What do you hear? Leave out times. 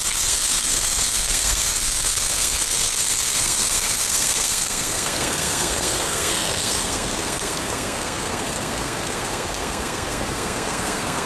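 Steaks sizzling in a hot frying pan (a hunter's pan).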